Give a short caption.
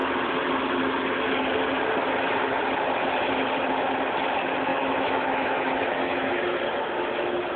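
Steady mechanical hum with two low held tones under a constant hiss, unchanging throughout.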